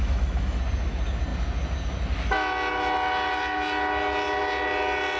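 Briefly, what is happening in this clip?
Alaska Railroad passenger train rolling past with a low rumble. Its locomotive's air horn sounds a chord in two long blasts.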